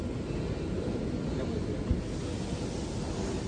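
Maxi-roll tissue paper slitting machine running, a steady low rumble.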